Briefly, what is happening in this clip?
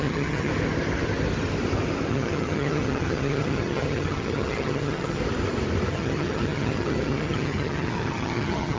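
Surf washing onto a sandy beach as a steady hiss.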